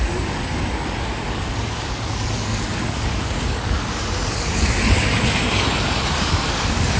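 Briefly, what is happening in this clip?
City street traffic: a steady low rumble with a vehicle passing.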